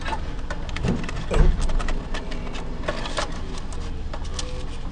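Clicks, knocks and rattles of hands working inside an open vending machine at its MEI bill acceptor, with a heavier thump about one and a half seconds in, over a steady low hum.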